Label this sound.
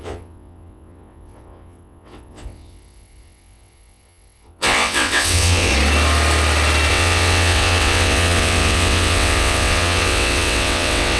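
car engine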